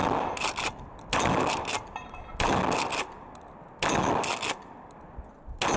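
Firearm gunfire: five quick strings of shots, each lasting about half a second, spaced a little over a second apart.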